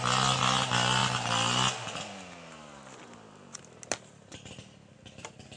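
A small engine running loudly at steady revs, then throttled off about one and a half seconds in, its pitch sinking as it fades. A few light clicks follow.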